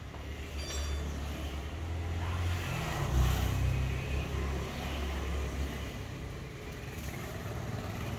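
Road traffic passing: a motor vehicle's low engine rumble swells to its loudest about three seconds in, then eases off.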